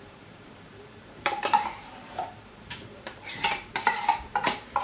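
Quick, irregular metal clinks and scrapes with a short ring, starting about one and a half seconds in: condensed milk being scraped out of a tin can over a stainless steel saucepan, metal knocking on the can and pan.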